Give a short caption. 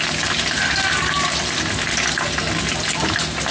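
Unbreaded chicken pieces shallow-frying in hot oil in a wok.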